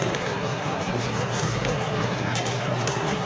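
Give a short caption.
Soft rustling and rubbing of gel-coated paper as fingers press and smooth it flat onto a wood slice.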